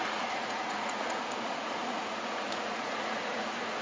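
Steady background hiss, with a few faint ticks in the first second and one more near three seconds in.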